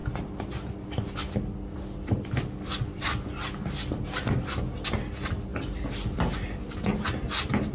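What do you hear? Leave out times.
Trainers scuffing, shuffling and tapping on hard ground close to the microphone in irregular quick footwork steps, over a faint steady hum.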